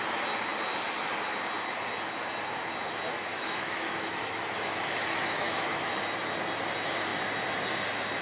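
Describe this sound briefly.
Boeing 767-300's twin turbofan jet engines running as the airliner taxis in.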